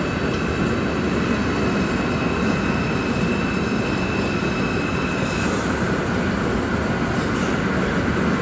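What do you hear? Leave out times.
New York City Subway Kawasaki R160B train pulling into an underground station and slowing along the platform: a steady rumble of wheels on rail with a high whine.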